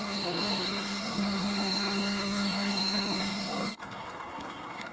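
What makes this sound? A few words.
pasta maker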